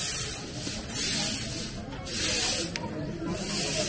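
Grass broom (jhadu) sweeping a paved lane: a run of dry swishing strokes, about one a second.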